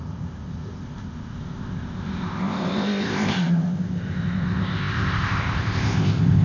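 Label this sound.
motorcycle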